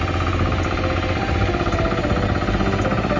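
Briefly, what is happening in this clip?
Two-wheel hand tractor's engine running steadily under load as it works through a flooded, muddy rice paddy.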